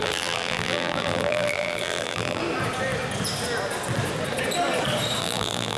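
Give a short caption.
Indoor basketball game: a basketball bouncing on the hardwood court amid indistinct shouting and talking from players and spectators, echoing in a large gym.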